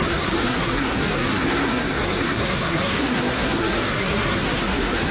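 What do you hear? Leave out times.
Water pouring over a partly frozen waterfall through gaps in its ice, a steady rushing noise.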